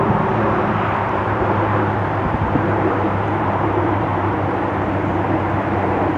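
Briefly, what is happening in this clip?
Twin-turboprop airliner climbing out overhead after take-off: a steady propeller and engine drone with a pitched hum, whose tones shift as the aircraft passes.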